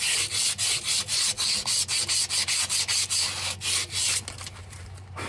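Abrasive cloth strip pulled back and forth around a rock picker's steel wheel spindle, shoe-shining the worn seal journal, in quick rasping strokes about four a second that stop about four and a half seconds in.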